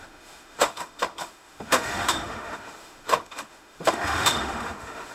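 Recoil starter of a 1979 Polaris Cobra 440 snowmobile pulled twice, about two seconds apart, the two-stroke engine turning over without firing. Several sharp clacks come before and between the pulls.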